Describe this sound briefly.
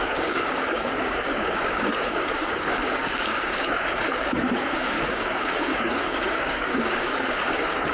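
Shallow, rocky stream running over stones: a steady rush of water.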